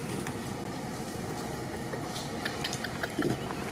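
A long-tailed macaque chewing mango: a few soft clicks in the second half, with a brief low thud about three and a half seconds in, over a steady hiss.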